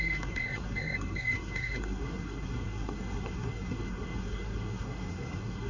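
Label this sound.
car engine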